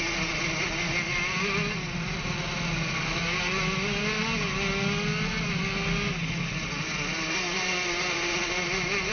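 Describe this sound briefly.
Racing kart engine heard from on board during a flying lap, its pitch climbing under acceleration and dropping off into each corner, over and over.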